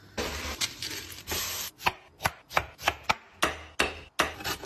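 Kitchen cooking sounds: a short stretch of hissing, then a run of sharp knocks about three a second, a knife chopping on a wooden chopping board.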